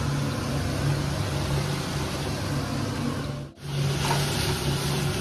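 Chopped onions and tomatoes frying in hot oil in a pan: steady sizzling over a low hum, cutting out for a moment about two-thirds of the way through.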